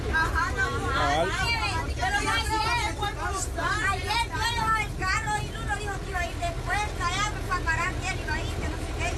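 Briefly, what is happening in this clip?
Steady low rumble of a truck driving on a dirt road, heard from its open cargo bed, with people's voices talking over it.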